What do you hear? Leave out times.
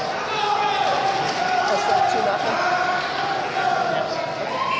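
Several voices calling out at once, echoing in a large sports hall, as two wrestlers grapple, with some thuds on the mat.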